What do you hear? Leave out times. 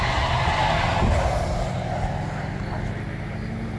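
Road traffic noise.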